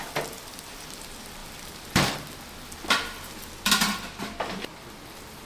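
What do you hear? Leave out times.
Dishes and utensils clattering: scattered sharp knocks and clinks.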